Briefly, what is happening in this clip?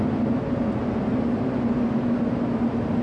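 Steady drone of barn ventilation equipment running: a constant rushing noise with a low hum.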